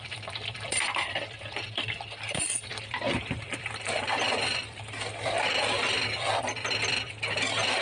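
A steel spatula stirring and scraping a thick masala in a steel kadhai, with repeated metal-on-metal clinks and a denser stretch of scraping in the second half, over a steady low hum.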